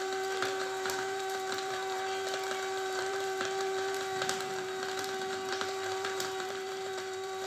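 Small electric grinder running steadily at one pitch, grinding dried orange peel, with scattered ticks of the peel pieces rattling against the blade and bowl as they break down into powder.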